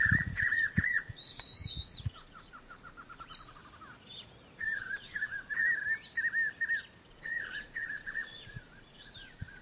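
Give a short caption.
Birds calling.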